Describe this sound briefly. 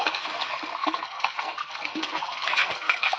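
Bathwater splashing in a plastic tub as a toddler slaps and churns it with his hands: a dense run of irregular small splashes.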